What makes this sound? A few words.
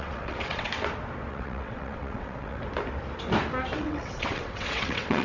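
plastic bag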